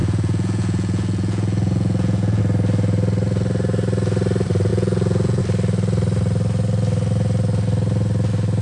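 1987 Honda ATC200X three-wheeler's air-cooled single-cylinder four-stroke engine idling steadily.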